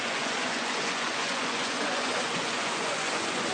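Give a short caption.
Small fountain jets splashing steadily into a shallow pool.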